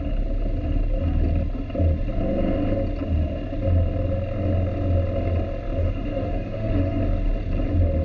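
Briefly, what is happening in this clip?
ATV engine running at trail speed over rocky ground, its low drone swelling and easing as the throttle is worked.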